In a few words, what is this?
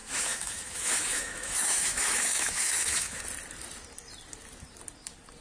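leaves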